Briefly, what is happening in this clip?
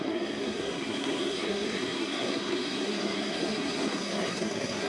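A few faint clicks of a chuck key tightening a wood blank in a lathe chuck.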